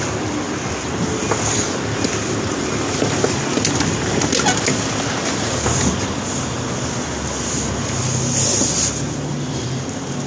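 A few sharp metallic clicks and a clunk, the loudest about four seconds in, as a tractor cab door is opened and someone climbs into the cab. A steady low hum runs underneath.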